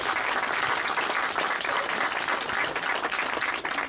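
Crowd applauding, many hands clapping together; it eases off near the end.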